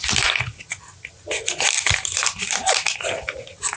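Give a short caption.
A comb and a half-inch curling iron being worked through beard hair.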